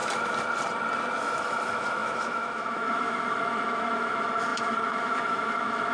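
Steady mechanical hum made of several held tones over a soft noise, starting abruptly after a brief silence, with a few faint clicks.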